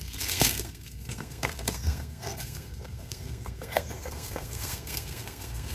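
Cardboard shipping box being opened by hand: packing tape tearing and cardboard flaps rustling and scraping as they are pulled open, with a few short sharp clicks.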